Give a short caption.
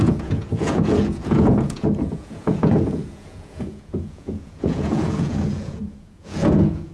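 A man clambering in through a wooden sash window: irregular bumps, knocks and scraping against the frame and sill.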